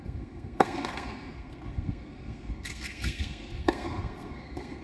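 Tennis racket striking the ball on overhead smashes: two sharp, loud hits about three seconds apart, with fainter ball knocks in between.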